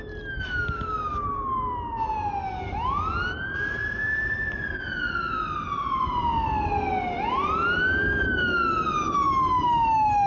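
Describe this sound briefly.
Fire engine siren on a wail.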